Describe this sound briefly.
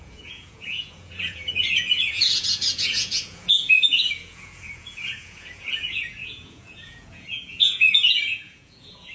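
Two red-whiskered bulbuls of the Indonesian strain singing against each other in a competition duel, trading quick chirping, warbling phrases without pause.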